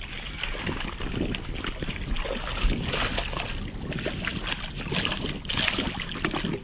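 Hooked fish thrashing and splashing at the water's surface beside the boat as it is reeled in and grabbed by hand. Many rapid splashes over a low wind rumble on the microphone.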